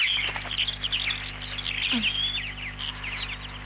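Many small birds chirping and twittering together, a dense run of quick chirps that thins out after the first couple of seconds.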